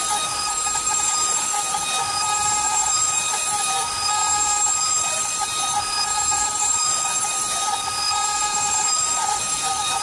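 A CNC 3018 Pro router's spindle motor whines steadily as its end mill cuts a pocket in a wooden block. Higher tones switch on and off as the machine moves along its axes.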